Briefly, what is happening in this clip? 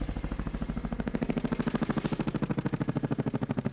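CH-47 Chinook tandem-rotor military helicopter flying, its rotor blades chopping rapidly over the engine noise.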